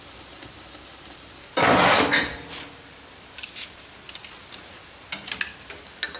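A loud clatter about one and a half seconds in, then scattered light clicks and taps as hands work at a wood stove's open front just after its kindling is lit.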